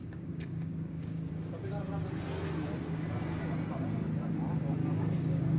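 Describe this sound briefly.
A motor vehicle engine runs nearby with a steady low hum.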